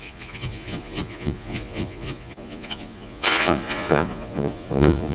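A metal rod clicking and knocking against the bakelite motor housing of a 1947 Piccolo coffee grinder: a string of small clicks, with a few louder knocks in the second half, the loudest about four seconds in.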